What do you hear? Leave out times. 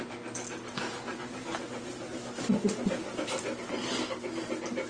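A dog panting with heavy, quick, rhythmic breaths close to the microphone.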